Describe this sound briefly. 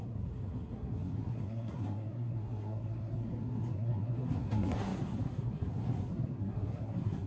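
MAN D0834 four-cylinder inline diesel of a Volkswagen 17-230 OD bus running, a steady low drone.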